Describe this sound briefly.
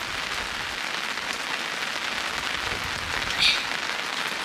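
Steady rain falling on the roof and wet ground.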